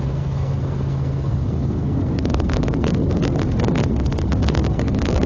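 A steady low engine drone, joined about two seconds in by dense, irregular crackling buffeting, like wind hitting the microphone, over a continuing rumble.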